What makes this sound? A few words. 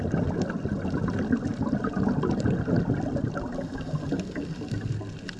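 water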